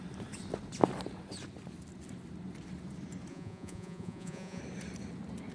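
Footsteps across a gym floor, with a few sharp knocks in the first second or so, over a steady low hum.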